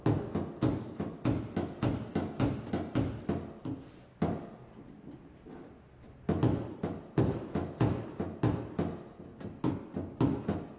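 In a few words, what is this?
hammer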